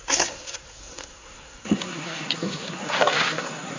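Water splashing and sloshing against a plastic fishing kayak, with a short splash about half a second in and louder, rougher splashing from about one and a half seconds in.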